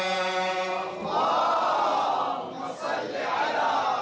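A man's voice holds a long sung note. About a second in, a crowd of men and boys joins in, chanting loudly together in unison in response to the recitation.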